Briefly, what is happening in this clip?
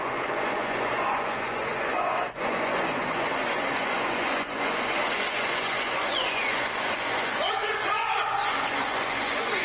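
Steady, dense outdoor street noise with indistinct voices of onlookers mixed in, recorded on a handheld phone, with a few brief drops in level.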